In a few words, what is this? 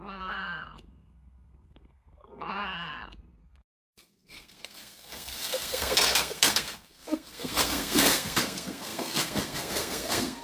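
cat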